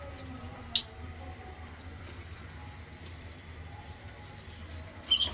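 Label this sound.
lovebird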